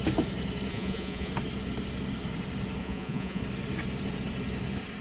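An engine idling steadily, with a faint click or two of metal about a second and one and a half seconds in.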